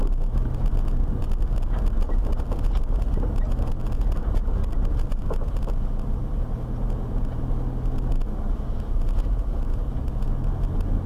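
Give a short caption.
Four-wheel drive driving slowly along a rough dirt track: engine and drivetrain running with the tyres rumbling, heard from inside the cabin as a steady low rumble.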